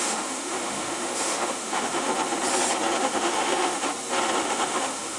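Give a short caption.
Repeated short bursts of compressed air hissing from a hand-held hose, blowing chips out of a slot being milled in cold-rolled steel. Under them is the steady running of the milling machine.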